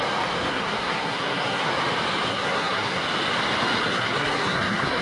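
Intermodal container freight wagons rolling past on the track: a steady rumble and rattle of wheels on rail, growing louder about three and a half seconds in as the last wagons go by.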